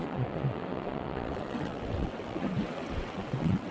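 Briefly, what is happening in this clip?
River rapids rushing and splashing around a small inflatable boat running a corner of the river.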